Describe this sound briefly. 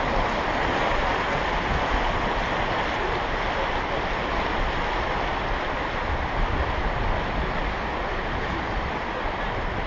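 River water rushing steadily, with a low rumble underneath.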